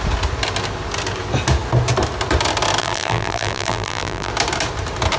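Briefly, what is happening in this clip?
Scattered clicks and light knocks of things being handled and set down on a desk, as a laptop is placed and adjusted on its stand.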